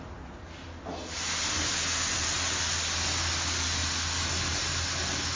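Compressed air hissing from a radiator pressure-test rig. It stops at the start, comes back about 1.1 seconds in and then holds steady, over a steady low hum.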